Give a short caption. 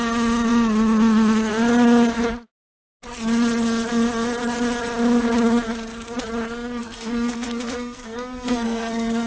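Housefly buzzing in flight: a steady wingbeat hum with a slightly wavering pitch.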